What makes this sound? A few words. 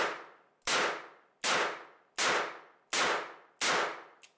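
revolver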